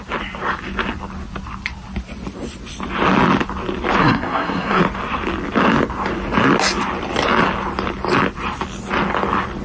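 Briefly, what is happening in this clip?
Cornstarch being bitten and chewed.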